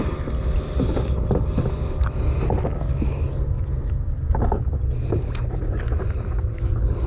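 Low rumble of wind on the microphone, with scattered faint clicks and knocks from handling a fishing rod and spinning reel.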